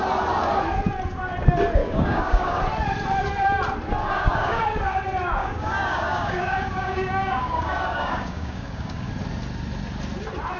Khirki, New Delhi, Delhi, India - Political rally in Khirki village
Something to do with local elections or something like that...